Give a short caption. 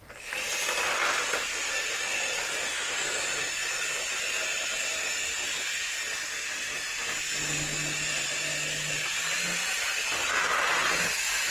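Model train locomotive running along its track.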